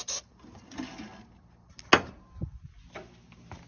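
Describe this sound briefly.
Aerosol can of starting fluid being worked at the engine bay of a Land Cruiser that cranks but won't start.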